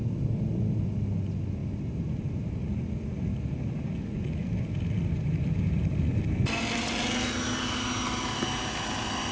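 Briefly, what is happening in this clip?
SAB Goblin Kraken 580 electric RC helicopter flying: rotor blades and motor whine whose pitch sweeps up and down as it manoeuvres.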